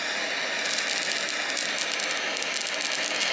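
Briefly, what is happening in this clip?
Handheld gas torch burning with a steady hissing roar as its flame is played on a bell pepper's skin.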